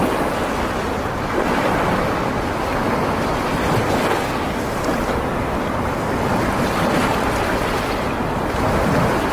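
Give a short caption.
Ocean surf.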